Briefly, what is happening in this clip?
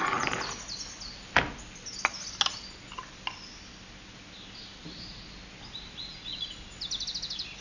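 A few light knocks and a scrape of a spoon against a glass bowl and pan as tomato sauce is spooned onto a pizza base.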